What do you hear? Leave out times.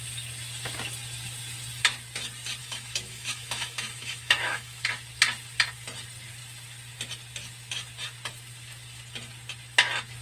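Chopped garlic sizzling in hot oil in a steel wok, with a metal spoon scraping and clicking against the pan as the garlic is stirred. The clicks come in irregular runs over a low steady hum.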